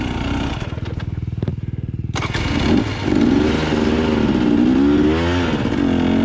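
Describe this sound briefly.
Dirt bike engine revved up and down in short bursts, the pitch rising and falling as the throttle is worked under load over a rough, technical trail section.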